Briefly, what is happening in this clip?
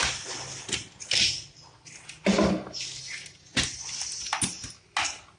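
Copper refrigerant pipe being flared with a hand flaring tool: a long run of irregular metallic clicks and taps as the pipe is clamped in the flaring bar and the cone's screw handle is turned.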